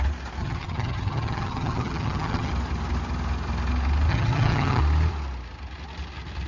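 Diesel engine of a homemade tracked rice-hauling machine running with a steady low rumble. It grows louder for about five seconds, then eases off.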